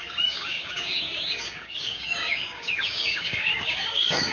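Small birds chirping and tweeting, many short calls overlapping throughout, with one brief louder knock near the end.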